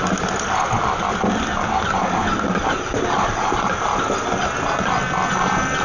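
Battery-operated walking toy animal running: its small electric motor and plastic gears whir with a rapid clicking rhythm, and a thin high tone joins near the end.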